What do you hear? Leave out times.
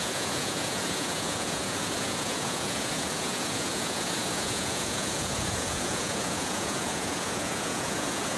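Steady rush of a rocky mountain stream running over boulders.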